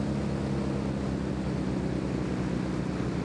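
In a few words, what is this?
aircraft engine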